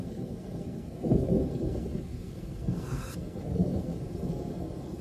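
Low, noisy rumble, swelling about a second in and again near four seconds.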